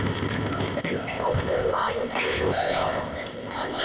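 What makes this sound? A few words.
whistle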